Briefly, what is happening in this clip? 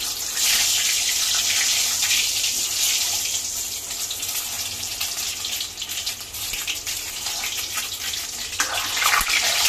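Peeled hard-boiled eggs sizzling in hot oil in a metal kadai, with a metal ladle scraping and clicking against the pan now and then as the eggs are turned.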